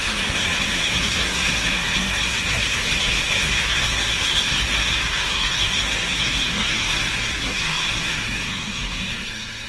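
2015 Yamaha R1 crossplane inline-four running under the rider, its note falling as the bike slows, with two brief jumps in pitch about seven and eight seconds in as it shifts down. Wind rushes over the microphone throughout.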